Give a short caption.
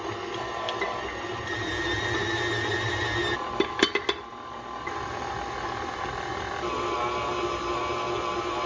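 KitchenAid Artisan stand mixer running, its motor whirring steadily as the flat beater creams butter and sugar in a ceramic bowl.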